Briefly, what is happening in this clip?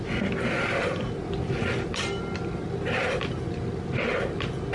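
A Chinese cleaver cutting beef brisket on a wooden cutting board.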